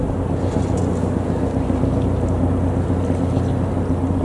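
Steady low hum of a large engine running at an even idle.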